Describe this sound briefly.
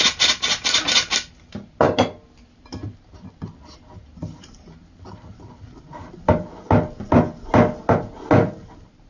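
A metal flour sifter rasping as flour sifts into batter.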